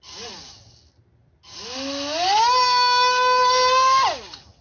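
Small N50 brushed DC motor spinning a 75 mm propeller on a 2S 7.4 V battery: a brief blip of throttle just after the start, then a high whine that climbs in pitch, holds steady for about a second and a half, and winds down near the end as the throttle is cut.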